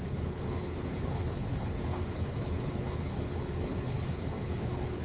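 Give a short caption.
Passenger train running steadily at speed, heard from inside the carriage: a continuous rumble of wheels on the track, with a faint steady hum running through it.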